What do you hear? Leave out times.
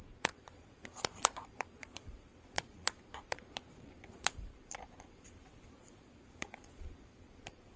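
Long fingernails tapping and scratching on a hard, glossy black surface that is wet with water droplets.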